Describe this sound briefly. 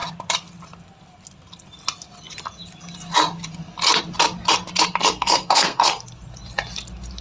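Murrel fish being cleaned on a rough stone surface.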